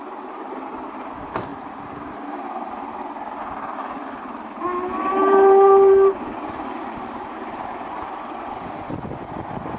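Steam whistle of LMS Princess Royal class Pacific 6201 Princess Elizabeth, blown once about halfway through for about a second and a half, starting a little lower and rising as it opens fully. Behind it runs a steady rushing noise from the passing train.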